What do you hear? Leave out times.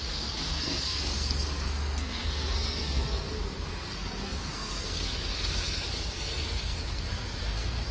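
Steady low rumble of road traffic.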